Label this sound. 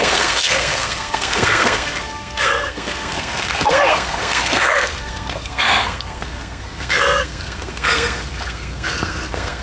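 breathing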